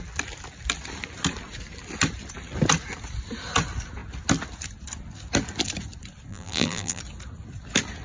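Campfire of dry branches burning and crackling, with sharp, irregular pops about once a second as the fire grows.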